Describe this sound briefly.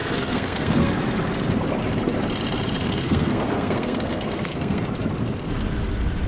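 A fishing boat's engine and deck machinery running steadily while line is hauled in.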